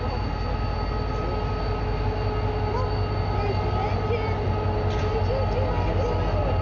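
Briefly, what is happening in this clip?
Irish Rail class 071 diesel-electric locomotive, an EMD two-stroke V12, running slowly past at close range: a deep, steady engine rumble with a constant high whine on top.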